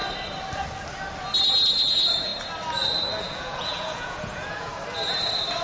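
A referee's pea whistle is blown once, loud and trilling, about one and a half seconds in, stopping the action. Fainter whistles from other mats follow around three seconds and five seconds in, over steady crowd chatter echoing in a large hall.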